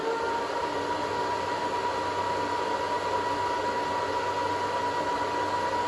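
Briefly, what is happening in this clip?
SuperMicro FatTwin server node's cooling fans spinning up at power-on.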